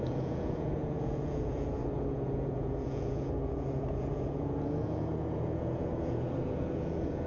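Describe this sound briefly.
Snowmobile engine running steadily at trail speed, its pitch dipping and rising slightly a few times as the throttle changes.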